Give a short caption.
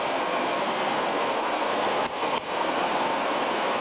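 Shallow river rushing over stones, a loud steady water noise close by.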